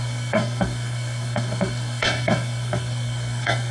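Carving knife and carving fork clicking and tapping against the plate and crisp skin while a roast chicken is carved: about nine short, sharp clicks at uneven intervals, over a steady low hum.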